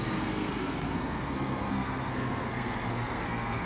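Road traffic noise with a motor vehicle's engine running steadily close by, a low hum that holds level under a broad wash of traffic sound.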